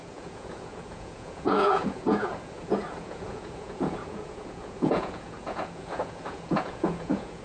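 A person coughing and clearing their throat: one hard cough about one and a half seconds in, then a string of short coughs and throat-clearing sounds over the next five seconds. A 3D printer runs faintly underneath.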